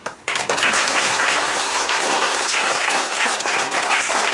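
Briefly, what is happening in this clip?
A room of schoolchildren applauding. A few scattered claps.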